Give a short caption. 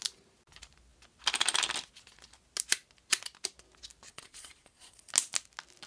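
Kinder Joy eggs being unwrapped by hand: the foil wrapper crinkles and tears in repeated short bursts, mixed with sharp clicks as the plastic egg shells and the folding spoon are handled.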